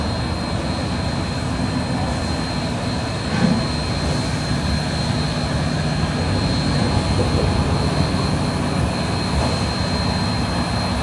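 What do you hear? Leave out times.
Steam locomotive hissing steam and rumbling steadily as it creeps slowly forward, with a thin steady high-pitched tone underneath.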